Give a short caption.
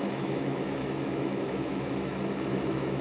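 Saab 340's General Electric CT7 turboprop engines running steadily during a ground engine test, a loud, even propeller drone that holds throughout.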